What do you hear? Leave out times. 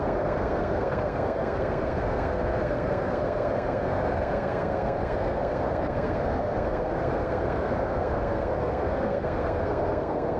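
Steady rush of airflow over an electric RC aircraft's onboard camera in flight.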